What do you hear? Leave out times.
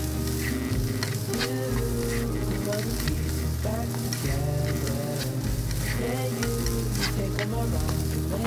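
Mixed vegetables (peas, diced carrots and corn) sizzling in a nonstick frying pan, stirred with a slotted turner that clicks and scrapes against the pan again and again.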